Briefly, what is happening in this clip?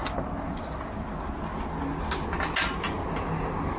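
Light metallic clicks and clinks of a hinged wire grill basket being closed and clamped around a chicken.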